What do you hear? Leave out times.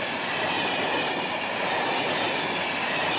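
Passenger coaches rolling past close by, the wheels clattering rhythmically over the rail joints.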